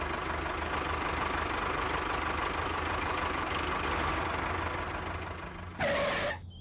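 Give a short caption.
Miniature tractor's engine running steadily with a fast, even chug.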